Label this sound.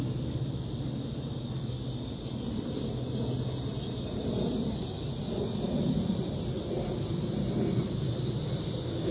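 wind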